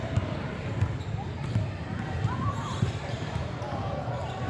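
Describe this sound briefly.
Basketball game in a large gym: a ball bouncing on the hardwood floor as it is dribbled, sneakers squeaking briefly, and indistinct shouts from players and spectators, all echoing in the hall.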